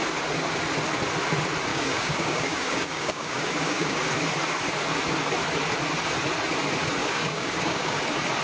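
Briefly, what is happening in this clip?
Shallow rocky stream running over stones, a steady wash of water noise.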